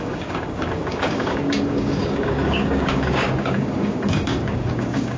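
Tapered hand reamer turning and scraping in a guitar headstock's tuner hole, with small clicks and taps of metal against wood and a couple of sharper clicks about four seconds in. The hole is being opened up a little at a time for a press-fit tuner bushing that is still slightly tight.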